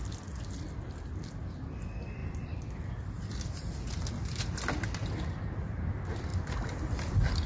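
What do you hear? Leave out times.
Water trickling and splashing from a small plastic toy watering can onto soil, with sloshing as it is dipped in a tub of water, over a steady low rumble.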